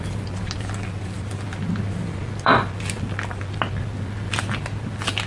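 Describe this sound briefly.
Slime being squeezed from a piping bag and stirred on a plate: faint sticky crackles and small pops.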